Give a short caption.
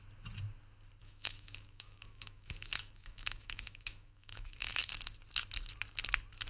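Close-up crinkling and crackling of a small wrapper being worked at by hand while trying to open it.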